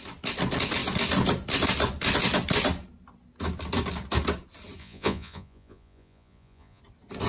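Manual typewriter typing: quick runs of sharp key strikes, a long run, then after a short pause a shorter one. A steady background noise comes in near the end.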